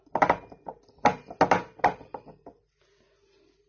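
Glass laboratory flasks being handled: a quick, irregular run of sharp clicks and taps over the first three seconds or so. A faint steady hum runs underneath.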